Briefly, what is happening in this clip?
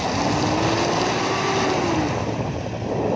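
Wind buffeting the microphone over the running engines of a tracked excavator and a four-wheel-drive pickup.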